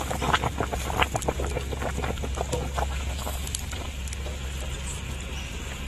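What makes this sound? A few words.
boiling broth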